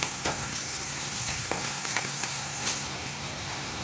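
Chopped onion sizzling in hot oil in a karahi, a steady hiss with many small crackling pops as it starts to fry. About three seconds in the crackle drops off abruptly, leaving a softer, steady hiss.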